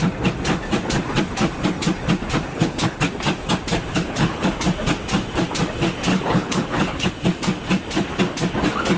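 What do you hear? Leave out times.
GWR 4200 Class 2-8-0 tank engine's two-cylinder exhaust working hard up a gradient.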